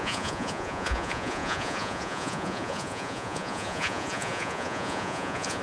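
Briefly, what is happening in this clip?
Stones clicking and knocking against each other as rocks are set into a wet-clay wall, about a dozen sharp knocks at irregular moments, some in quick runs of two or three. Underneath runs a steady hiss of small waves.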